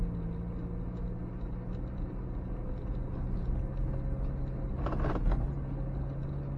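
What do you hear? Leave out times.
Suzuki X-90's 1.6-litre four-cylinder petrol engine running, heard from inside the cabin as the car drives over a rough, stony track, with frequent sharp knocks and clatter from the car jolting over bumps.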